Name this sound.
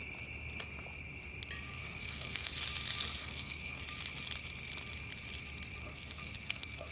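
sizzling food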